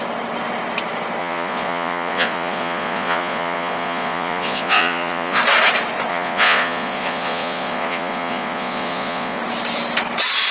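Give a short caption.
Tool clicks and knocks at a fitting on a MAN truck's automated gearbox.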